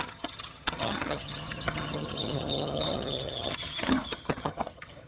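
Skateboard knocking on a concrete skatepark ledge: a sharp clack of the board right at the start and another about half a second in, then wheels rolling on concrete. Voices and a high wavering call sound in the background.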